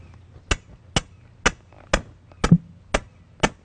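A hammer driving a thin metal stake into the ground: seven sharp, even blows, about two a second.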